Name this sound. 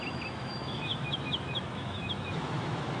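outdoor ambience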